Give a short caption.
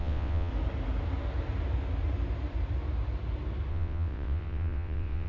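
Jet airliner engine noise: a loud, steady rumble with a hiss on top that slowly fades.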